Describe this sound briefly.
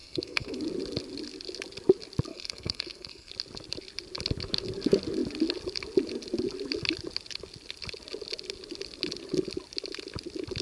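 Underwater sound picked up by a camera moving over a shallow coral reef: a continuous crackle of fine clicks over a muffled, sloshing water rumble.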